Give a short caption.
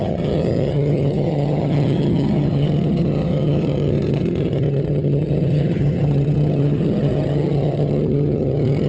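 Pit bike's single-cylinder YX140 four-stroke engine revving hard, heard from on board: the pitch climbs and drops back over and over as the throttle is opened and closed through the corners.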